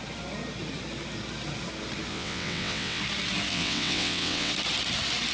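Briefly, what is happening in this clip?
Fleischmann N-scale ICE 1 model train running past on the track.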